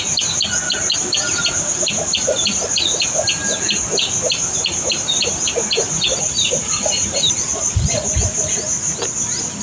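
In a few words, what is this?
bird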